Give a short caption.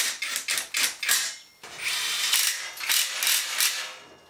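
Bolts being fastened into aluminium roof-rack crossbars with a hand driver and a cordless drill: rapid ratchet-like clicking and short whirring spurts.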